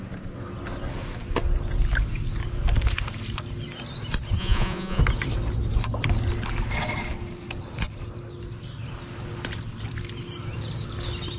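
Steady hum of a small electric motor on a bass boat, with sharp clicks and knocks from a baitcasting rod and reel being handled and cast.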